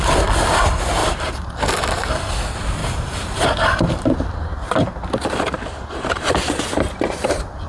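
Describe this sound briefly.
A long cardboard box being opened and emptied by hand: cardboard scraping and rustling, with several knocks of wooden boards set down on a plastic table.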